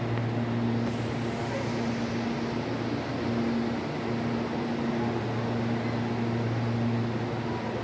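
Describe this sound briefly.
Electric multiple-unit train standing at the platform.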